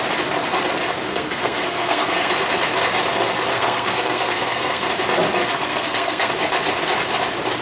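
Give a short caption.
A damp shaving brush swirled on a puck of Mama Bear shaving soap to load it: a faint, continuous scratchy swishing of bristles on soap, with a couple of light taps.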